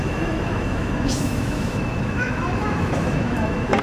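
Three-cylinder steam pumping engine running smoothly and steadily, with a brief hiss about a second in.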